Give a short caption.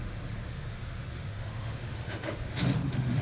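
Diesel engines of a six-wheel dump truck and a Komatsu excavator running steadily as the truck moves into position beside the digger.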